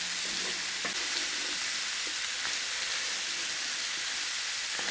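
Mushrooms, minced meat and peas frying in a large pan over a gas burner: a steady sizzle, with a couple of faint ticks about a second in and near the end.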